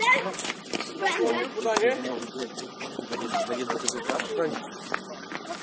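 Footballers' voices shouting and calling across an outdoor pitch, heard from a distance, with a couple of sharp knocks about two and four seconds in.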